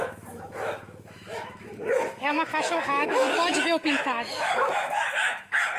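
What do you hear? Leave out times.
Several dogs barking again and again, with loud handling and movement noise around them.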